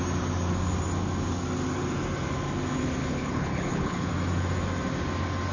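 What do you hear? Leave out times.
Heavy diesel machinery of a track renewal train running steadily at work: a loud, constant deep engine hum with a rattle of working gear over it.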